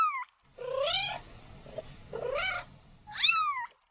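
Domestic cat meowing four times: the first and last calls fall in pitch, the two middle ones rise, over a low rough noise.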